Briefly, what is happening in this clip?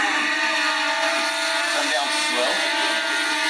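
Small quadcopter drone hovering, its propellers giving a steady whine of several tones at once that wavers slightly in pitch as it holds position.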